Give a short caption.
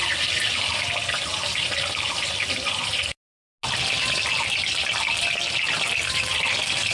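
Batter-coated bok ful (Sesbania flowers) deep-frying in hot oil in a metal kadai.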